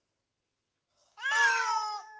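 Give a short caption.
Rubber squeaky chicken squeezed into long squawks.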